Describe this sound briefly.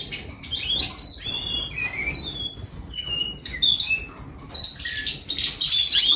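Domestic canaries singing.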